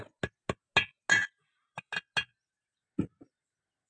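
Ball-peen hammer tapping an oil seal into its steel housing: about ten sharp metallic clinks in uneven groups, with a short pause just before three seconds in.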